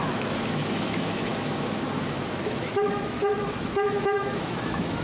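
Vehicle horn honking four short times, starting about three seconds in, over a steady rushing background noise.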